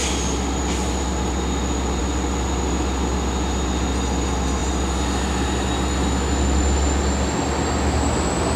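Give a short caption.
EMD DE30AC diesel-electric locomotive approaching with four coaches, its engine and wheels growing louder as it draws near, with its horn sounding.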